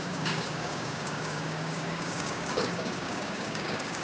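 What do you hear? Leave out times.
Steady street traffic noise with a low engine hum underneath, and a few faint isolated clicks.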